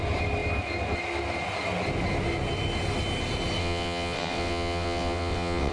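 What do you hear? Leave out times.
Diesel locomotive passing close by over a steel rail bridge: a heavy low rumble with a steady high-pitched whine on top.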